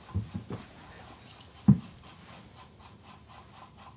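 A hairbrush rubbing in repeated strokes through long hair, with a few soft knocks in the first second and one sharp thump about two seconds in.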